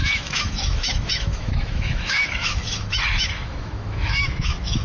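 A dog whining and yipping in a string of short, high-pitched cries, over many brief knocks and scuffles.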